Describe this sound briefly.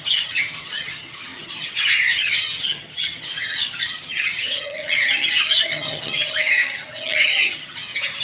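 A flock of budgerigars chattering, a dense run of short warbling chirps and squawks that never stops.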